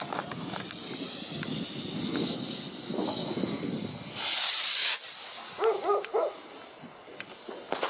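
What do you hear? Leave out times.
Backyard fireworks.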